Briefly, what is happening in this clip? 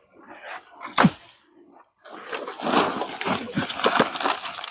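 Rustling and crackling of dry undergrowth, a nylon backpack and the papery hornet's nest as the nest is pushed into the bag.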